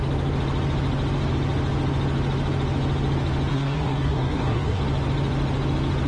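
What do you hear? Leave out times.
Robinson R44 helicopter in cruise flight, heard from inside the cockpit: a steady drone of its six-cylinder Lycoming piston engine and rotors, with a strong low hum.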